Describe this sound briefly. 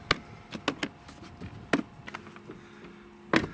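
Gear being handled at an open pickup truck door: a string of sharp knocks and clicks with rustling of clothing and a backpack.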